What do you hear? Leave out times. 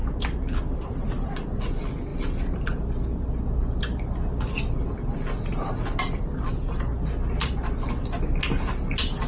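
Close-up chewing of crisp salad greens: scattered small crunches and wet mouth clicks.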